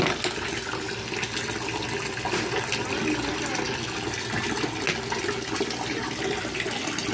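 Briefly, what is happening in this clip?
Water running steadily through a koi pond filter box packed with oyster shells, with a few sharp clicks as the shells are moved by hand.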